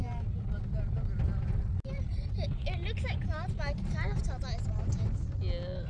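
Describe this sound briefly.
Steady low rumble of a vehicle driving on an unpaved dirt road, heard from inside the cabin.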